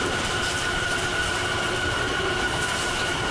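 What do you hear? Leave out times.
Inside a Tobu 50050-series electric train car running toward its terminal stop: a steady rumble of wheels on rail with regular clicks over the rail joints.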